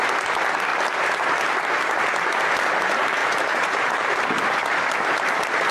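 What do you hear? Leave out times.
Audience applauding.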